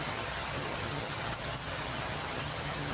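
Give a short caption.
Heavy tropical rain pouring steadily on foliage and ground, a dense, even hiss.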